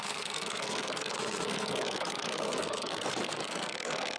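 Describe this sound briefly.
Small minibike engines running as riders cruise along, their pitch drifting up and down with the throttle over a steady rush of noise.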